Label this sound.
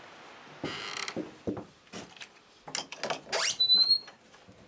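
handling noise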